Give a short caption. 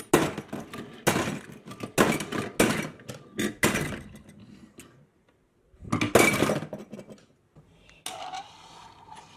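Die-cast metal toy cars rolled and set down on a tabletop, clicking and clinking as they knock against the table and each other, with stretches of wheels rolling along the surface.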